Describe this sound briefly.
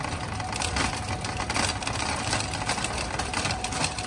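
Shopping cart rolling over a concrete garage floor: a continuous rattle and clatter of wheels and cart, full of small knocks, with the boxed load jostling in the basket.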